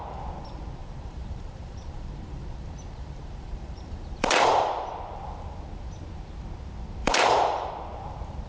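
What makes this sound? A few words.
pistol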